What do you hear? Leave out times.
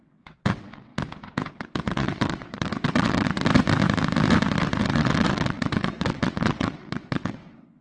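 Aerial fireworks shells bursting in a rapid, almost continuous string of bangs and crackles.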